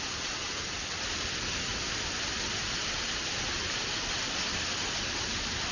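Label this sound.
waterfall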